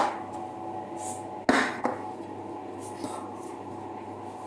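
Two sharp clanks of a metal cooking pot knocking against a tray, about a second and a half apart, each with a short ring, as the pot of magloubah is turned over; a steady hum runs underneath.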